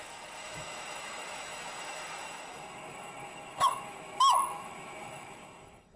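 Steam locomotive whistle giving two short loud blasts about half a second apart, the second dropping in pitch as it dies away, over a steady hiss of steam.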